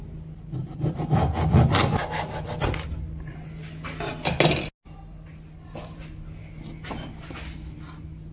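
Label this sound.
handsaw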